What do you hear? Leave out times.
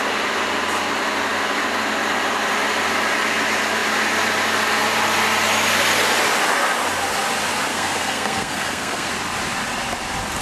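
A truck approaching and passing on the road.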